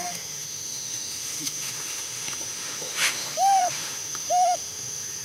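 Infant macaque giving two short coo calls, each rising then falling in pitch, about a second apart past the middle, with a fainter call right at the start. A steady high insect buzz runs underneath.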